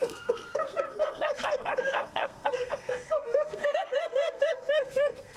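Men laughing hard, a quick unbroken run of 'ha's, about five a second.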